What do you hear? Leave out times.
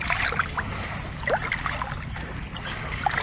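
Shallow muddy water sloshing and splashing as a fishing net is worked through it.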